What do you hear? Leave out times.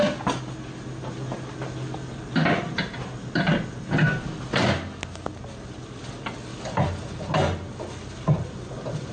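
Metal clanks and knocks as a dough hook is handled in a stainless steel bowl and fitted onto a bakery stand mixer's shaft: a scattering of sharp knocks.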